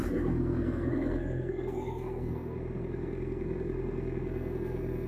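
JCB 3DX backhoe loader's diesel engine running, its note stepping up about a quarter second in and then holding steady as the hydraulics are loaded by working the bucket and boom.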